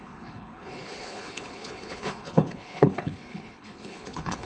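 A small hand tool scraping and picking crusty aluminium corrosion out of a rear brake caliper's slide-bolt bushing bore. A scratchy scraping runs for a second or two, then come a few sharp knocks of metal on the caliper, the loudest about two and a half seconds in.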